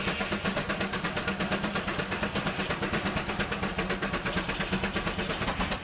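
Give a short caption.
Steam traction engine running steadily, its exhaust beating in a fast, even rhythm over a steady low hum.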